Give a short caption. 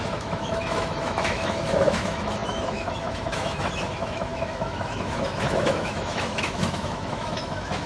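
Track renewal train working: a steady machinery drone with a constant whine, broken by scattered metallic clicks and clanks.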